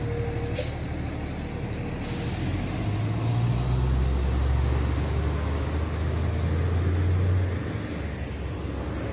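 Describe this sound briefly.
Steady street traffic rumbles at a busy intersection.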